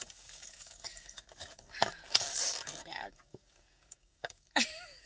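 Scattered soft clicks and light rustling from food and takeout packaging being handled, with two sharper clicks about two seconds in. A brief murmured 'mm' comes near the end.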